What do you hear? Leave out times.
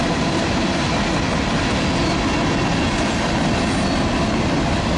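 Freight cars of a long Norfolk Southern mixed freight train rolling past close by: tank cars, covered hoppers and boxcars.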